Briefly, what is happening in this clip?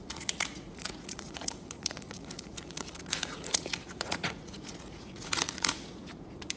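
A foil trading-card pack being torn open by hand along its crimped seal, crinkling and tearing. A few light clicks come first.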